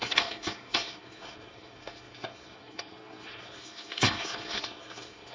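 Plastic DVD case being handled and turned over on a wooden table: a scatter of light clicks and taps, with one louder knock about four seconds in.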